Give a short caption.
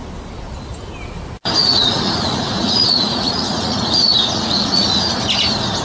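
Bird calls.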